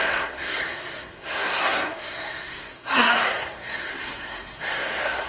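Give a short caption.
A woman breathing hard and out of breath after a strenuous interval workout.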